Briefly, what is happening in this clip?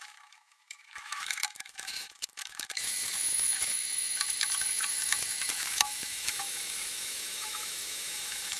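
Canister vacuum cleaner running, a steady hiss with a high whine.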